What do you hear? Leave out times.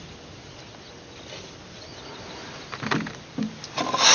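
Clinks and knocks of Jetboil stove parts (cup, lid, burner pieces, a metal spoon) being handled and set down on a metal fold-down tailgate table.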